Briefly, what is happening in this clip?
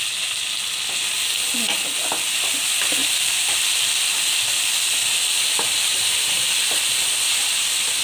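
Chopped tomatoes and onions sizzling in hot oil in a kadai, with a spatula scraping and clicking against the pan now and then.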